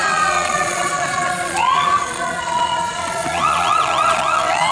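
Sirens sounding, more than one overlapping: a long wail slowly falling in pitch, then from about two seconds in, quick repeated rising-and-falling yelps.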